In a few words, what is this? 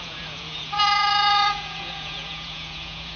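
train horn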